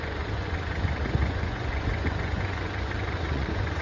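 Mitsubishi Pajero's engine idling steadily, a low even rumble.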